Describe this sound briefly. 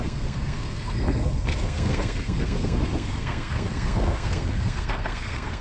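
Wind rushing over a handlebar-mounted camera's microphone as a mountain bike rides a dirt singletrack, with heavy rumble from the tyres on the dirt and many small clicks and knocks as the bike rattles over the rough ground.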